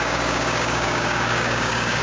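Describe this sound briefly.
Diesel engine of a Putzmeister concrete pump running steadily at about 1,700 rpm while pumping ready-mix concrete at full output.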